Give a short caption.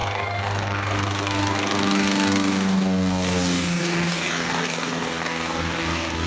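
Lake LA-4-200 Buccaneer amphibian's pusher propeller and engine at takeoff power, growing louder as it approaches.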